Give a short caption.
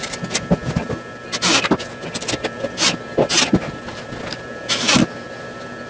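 Steel ball-bearing drawer slides being handled and shifted: irregular metallic clicks and knocks with a few short sliding rasps.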